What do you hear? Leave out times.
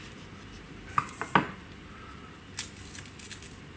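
Small paring knife peeling and trimming a shallot.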